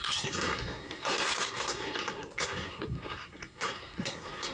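A person biting into and chewing Lay's Campesinos potato crisps with their mouth closed: several sharp crunches at irregular intervals.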